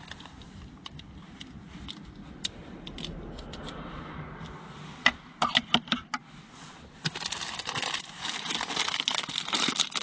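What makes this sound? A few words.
plastic packaging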